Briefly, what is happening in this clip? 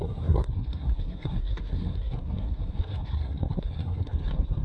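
Strong wind buffeting an action-camera microphone, a loud low rumble.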